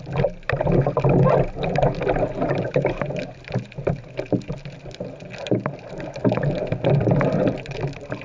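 Underwater sound heard through a submerged camera: a muffled, continuous water wash with many scattered sharp clicks and crackles.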